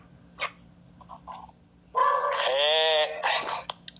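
A long drawn-out vocal sound, about a second and a half, whose pitch sags and rises again partway through, heard over the phone call's speaker about halfway in. A few faint short sounds come before it.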